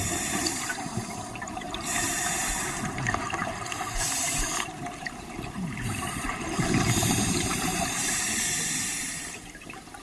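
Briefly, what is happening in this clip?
Scuba diver breathing through a regulator underwater.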